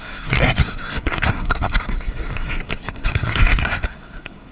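Irregular scraping and rustling with heavy low knocks from a jostled body-worn camera rubbing and bumping as it moves, loudest about half a second in and again around three and a half seconds in.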